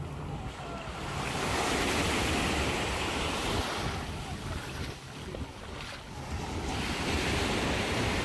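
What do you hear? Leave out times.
Small sea waves breaking and washing up a sandy shore.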